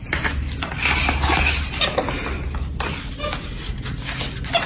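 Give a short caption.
Pens scratching on notebook paper in quick, irregular scribbling strokes as a capuchin monkey scrawls lines across the page, over a low steady hum.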